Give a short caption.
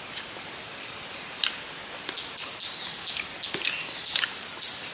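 Soft, sharp clicks and smacks of someone eating braised chicken close to the microphone: lips and mouth working on meat pulled off the bone by hand.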